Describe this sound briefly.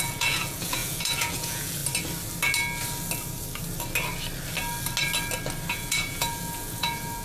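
Goat meat frying in oil and spices in a brass pot, sizzling steadily.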